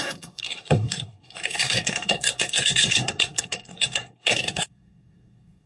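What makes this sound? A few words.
chain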